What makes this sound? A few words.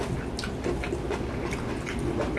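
chewing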